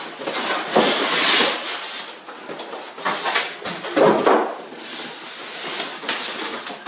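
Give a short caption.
A foam packing insert and cardboard box being handled as the box is unpacked: rustling and scraping of foam against cardboard, with a few knocks.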